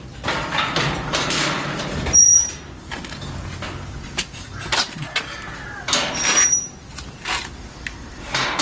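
Clanks and rattles of a rusty steel gate being handled and pushed open, its latch knocking, over a steady outdoor rumble, with two short high squeaks.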